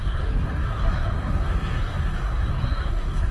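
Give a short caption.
Outdoor ambience: a steady low rumble.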